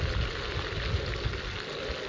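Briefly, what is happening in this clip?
Olive-oil ajillo sizzling steadily in a pan.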